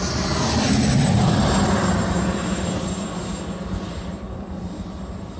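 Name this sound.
model jet engine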